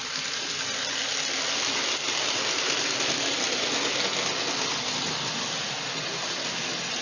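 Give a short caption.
Hornby Dublo three-rail model train running round the layout: the locomotive's motor and the wagons' wheels on the metal track make a steady whirring noise.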